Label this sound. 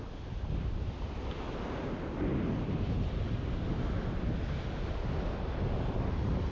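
ocean surf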